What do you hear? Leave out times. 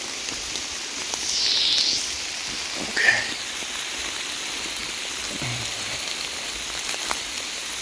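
Pouring rain falling steadily, a dense even hiss of drops.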